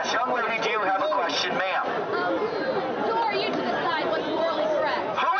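Speech and crowd chatter: a man talking through a portable loudspeaker amid a crowd of people talking.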